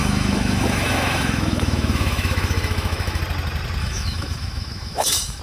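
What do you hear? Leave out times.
A driver striking a teed golf ball.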